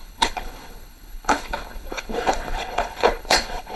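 Paperboard trading-card box being opened by hand: scattered sharp clicks and taps as the tucked end flaps are pried loose and folded back.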